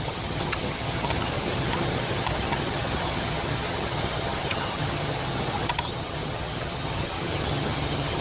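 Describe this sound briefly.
Steady outdoor ambience of an open field: an even rushing hiss with a few faint high chirps and light clicks.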